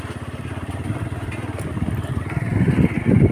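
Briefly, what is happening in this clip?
Motorcycle running along a rough gravel and dirt road, with constant jolts and rattles over the loose stones.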